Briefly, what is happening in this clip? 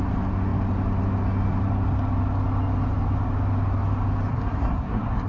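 A car driving along the road, heard from inside the cabin: a steady low rumble of road and engine noise.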